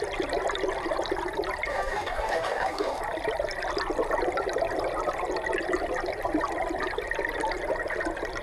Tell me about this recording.
The WaterShed - an ecologically designed, experimental station for climate-focused residencies and Cape Farewell's HQ in Dorset.